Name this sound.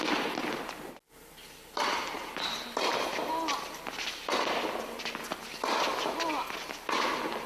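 tennis ball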